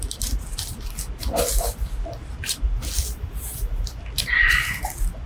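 White protective wrapping rustling and crinkling in irregular bursts as a keyboard is pulled out of it and handled.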